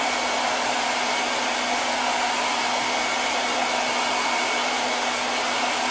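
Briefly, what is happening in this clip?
Handheld hair dryer running steadily: a continuous rush of air with a steady motor hum under it.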